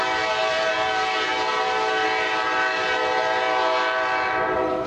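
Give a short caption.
Horn of a Kansas City Southern EMD F-unit diesel locomotive sounding five loud blasts in a long, short, long, short, long pattern as the train approaches. After the last blast the low rumble of the locomotive and train grows.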